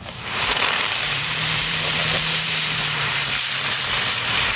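Ground fountain firework hissing steadily as it sprays sparks. The hiss starts about half a second in, once the fuse catches.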